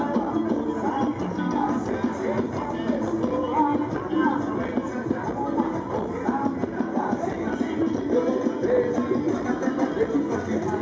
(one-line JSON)
{"title": "Tambaú Beach, João Pessoa - Paraíba, Brésil - Spring, Sunday, early night.", "date": "2012-10-28 20:39:00", "description": "Típica comemoração popular na principal praia urbana de João Pessoa, após anunciado o vencedor das eleições para prefeito. Gravado andando com meu Lumix FZ 38. [A tipical popular commemoration to celebrate the new city's Mayor. Recorded walking with a Lumix FZ 38.]", "latitude": "-7.12", "longitude": "-34.82", "altitude": "8", "timezone": "America/Fortaleza"}